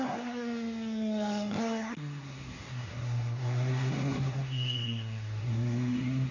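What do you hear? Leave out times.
Rally cars at speed on a stage, one after another, engines revving hard and dropping in pitch at each gear change, with the sound changing abruptly where one car's pass gives way to the next.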